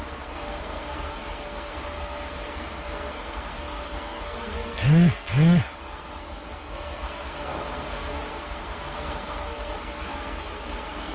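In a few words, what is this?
hum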